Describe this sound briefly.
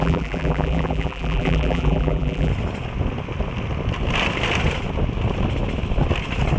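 Wind buffeting the microphone of a camera on the move, over the steady running sound of a vehicle.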